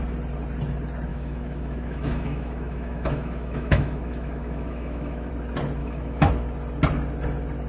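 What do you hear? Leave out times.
Popcorn popping inside a running microwave oven.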